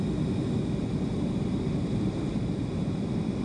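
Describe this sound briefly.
Steady rumble of an airliner's engines and airflow heard inside the passenger cabin during the descent to landing, with faint steady high tones above it.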